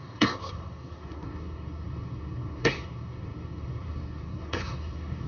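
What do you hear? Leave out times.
Stir-frying noodles in a wok: a metal utensil tossing and scraping the noodles, striking the wok in four sharp clanks, over a steady low rumble.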